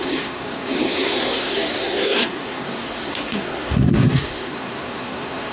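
A drawing compass's pencil lead scraping softly on paper card for about a second and a half, swelling just before it stops. Then come two light ticks and a dull thump about four seconds in as the compass is handled and set against the card.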